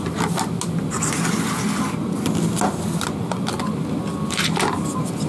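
Magnetized plastic dungeon tiles clicking and clattering as they are handled and set down, with a sharp click a little before the middle and a few more near the end.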